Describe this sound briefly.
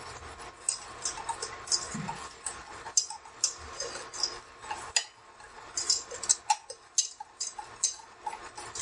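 Wire whisk beating butter into melted chocolate in a stainless steel saucepan, its wires ticking and scraping against the pan in a quick, irregular run of clicks as the butter is worked in to make a smooth emulsion.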